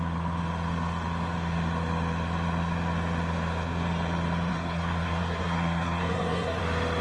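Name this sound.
tractor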